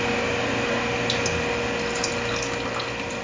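Water poured from a plastic container in a thin stream into a small water dish, a steady trickle with a few faint drips, easing off near the end.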